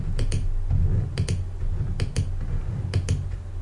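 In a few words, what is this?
computer mouse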